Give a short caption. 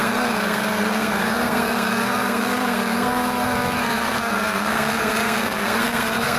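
FreeX Skyview quadcopter's motors and propellers whining steadily in flight, close to the camera on the craft. The pitch wavers up and down a little as the throttle changes.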